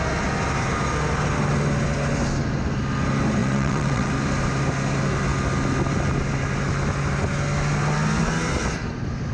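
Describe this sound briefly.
Snowmobile engine running steadily at cruising speed across a frozen lake.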